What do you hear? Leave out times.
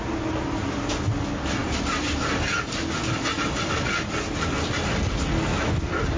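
Pestle grinding peanut sauce with petis in a large earthenware cobek mortar.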